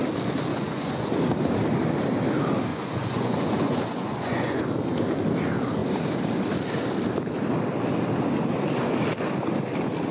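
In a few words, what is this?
river rapids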